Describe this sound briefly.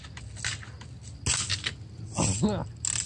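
A BB air gun fires in a series of sharp cracks with BBs striking a glass lava lamp.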